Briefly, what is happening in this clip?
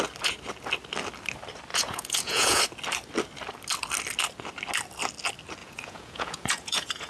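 Close-miked eating sounds of Buldak spicy stir-fried noodles: several slurps of noodles with wet chewing and mouth clicks in between.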